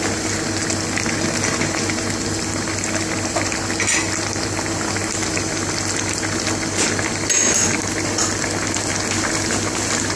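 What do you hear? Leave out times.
Lentil dhal boiling hard in a shallow pan: a steady bubbling and popping.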